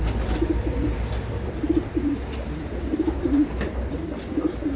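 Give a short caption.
Racing pigeons cooing again and again, several birds overlapping, with scattered sharp clicks.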